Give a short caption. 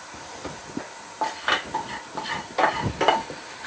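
A metal spoon scraping and tapping against a glass serving dish and a pan as cooked mutton chukka is spooned in and pushed into place: irregular short scrapes and clinks.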